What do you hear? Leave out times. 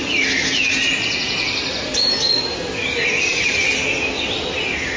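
A chorus of many wild birds calling and singing over one another.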